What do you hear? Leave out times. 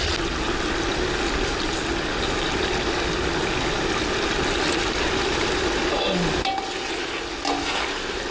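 Onion, garlic, chillies, tomato and curry leaves sizzling in oil in a large aluminium pot, with a metal utensil stirring and scraping and knocking against the pot.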